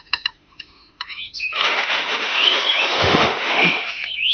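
Dry, lumpy potting soil being scooped and dropped by hand into a clay pot: a gritty rustle that starts about two seconds in, after a few light clicks of clods. Birds chirp briefly over it.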